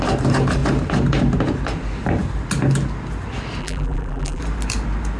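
Caulking gun being worked with a grab adhesive cartridge: irregular light clicks and knocks as the gun is handled and its trigger squeezed to push the adhesive out.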